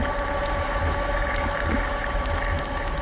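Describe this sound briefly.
Underwater ambience picked up through a camera housing: a steady whine from a distant boat motor carried through the water.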